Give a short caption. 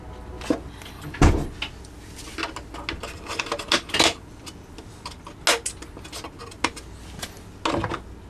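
Ryobi cordless drill driving screws into a wooden dash panel.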